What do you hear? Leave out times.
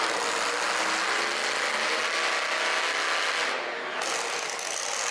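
Supercharged engine of a two-wheel-drive pulling truck running at low revs as it manoeuvres, its pitch wavering with small throttle changes, over the steady noise of a large hall.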